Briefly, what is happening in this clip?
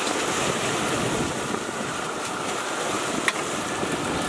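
Steady wind blowing across the microphone, with waves washing against a boat's hull.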